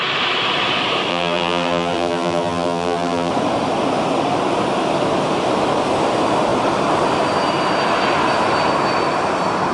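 Twin General Electric CF34-10E turbofans of an Embraer 190-200 regional jet running as it taxis: a steady, loud jet rush with a faint high whine partway through.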